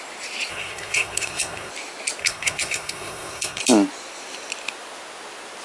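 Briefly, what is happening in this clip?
Gerber Highbrow Compact folding pocket knife clicking as it is worked in the hand.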